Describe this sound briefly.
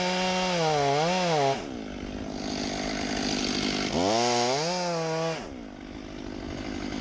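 Chainsaw engine revving up and dropping back several times.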